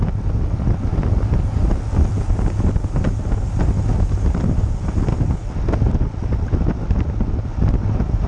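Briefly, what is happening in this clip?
Wind buffeting the microphone of a GoPro mounted on a moving road bicycle: a loud, steady low rumble.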